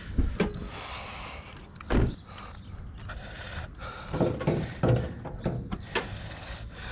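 2018 Toyota Corolla's driver door shutting with a loud thud about two seconds in, after a sharp click. Smaller clunks and clicks follow as the bonnet is unlatched and raised.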